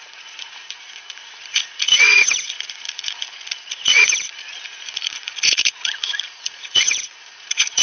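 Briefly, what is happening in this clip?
Workshop handling noises.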